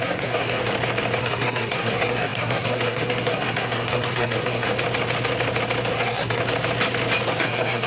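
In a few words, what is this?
machine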